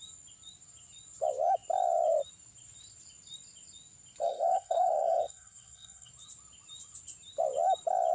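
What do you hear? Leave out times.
Spotted dove (tekukur) cooing.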